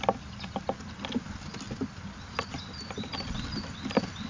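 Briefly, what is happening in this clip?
Small birds feeding at a bird feeder: a steady patter of pecking and scrabbling clicks on seed and wood.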